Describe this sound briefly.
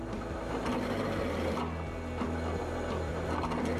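Drill press running, its twist drill bit cutting through a steel bracket: a steady motor hum under a grinding cutting noise.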